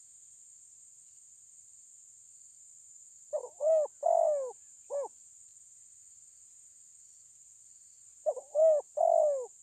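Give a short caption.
Spotted dove cooing: three phrases, each a short first note, two longer coos and a clipped last note.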